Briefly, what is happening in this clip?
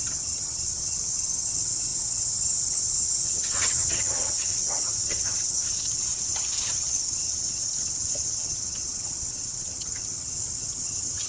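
Steady high-pitched chorus of insects, with a few faint clicks and taps scattered through it.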